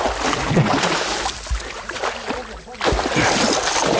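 A hooked fish thrashing and splashing in shallow water at the river's edge as it is landed. There are two bouts of splashing, the second starting about three seconds in.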